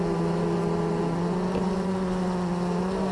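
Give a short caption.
Loud, steady drone of a dense mass of honeybees buzzing right at the microphone inside an opened hive, stirred up by the frames being lifted out during the honey harvest.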